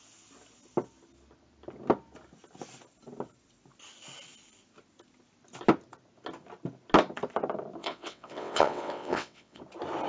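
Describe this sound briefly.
Metal engine casing being handled and turned on a workbench.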